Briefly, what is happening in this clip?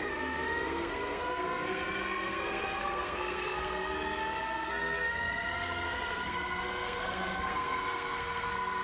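Denzel Samurai electric motorcycle making a full-throttle baseline pull on a Dynojet 250 dyno. The electric motor and drivetrain give a loud whine that climbs steadily in pitch.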